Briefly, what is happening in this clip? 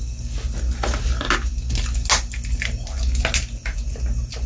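Wet mouth sounds close to the microphone.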